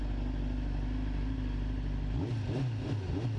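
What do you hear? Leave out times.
2006 Kawasaki ZX-10R's inline-four engine running steadily at low revs while the bike comes to a stop.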